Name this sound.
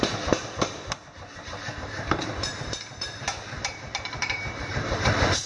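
hammer on anvil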